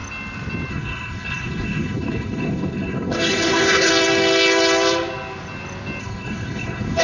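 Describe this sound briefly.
BNSF diesel locomotives' multi-chime air horn blowing the grade-crossing signal: long, long, short, long.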